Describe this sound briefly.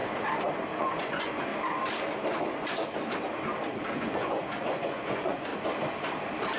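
KiHa 28 and KiHa 52 diesel railcars running, heard at the gangway between the cars. The steel gangway plates rattle and knock with many irregular metallic clicks over the steady running noise of the wheels on the rails.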